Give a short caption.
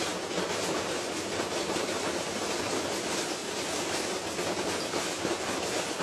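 Washing machine spinning with a heavy unbalanced load, shaking itself apart in a loud, steady, fast clattering rattle.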